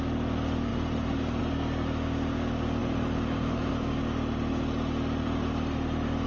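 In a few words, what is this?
ATV engine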